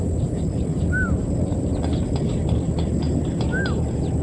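Two short, arched chirps from a bird, one about a second in and one near the end, over a steady low background hush.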